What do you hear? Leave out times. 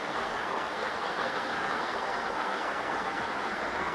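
Steady rush of stream water spilling over rocks into a pool: an even, unbroken hiss.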